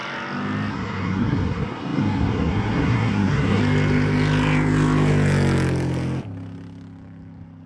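Drag-racing vehicle's engine at full throttle on a pass down the strip, growing louder to a peak, then dropping off sharply about six seconds in and fading away.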